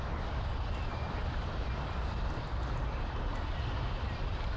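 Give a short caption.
Steady rushing of the river's current, with a low uneven rumble underneath.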